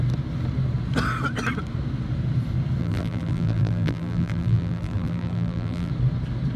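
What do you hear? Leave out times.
Steady low drone of a Boeing 777-300 cabin in flight, the engine and airflow noise heard from a window seat.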